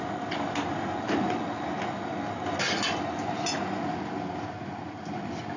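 Flatbread frying in hot oil in an aluminium pot, a steady sizzle, with a few sharp metal clinks and clatters of kitchenware, the loudest about one and a half seconds in.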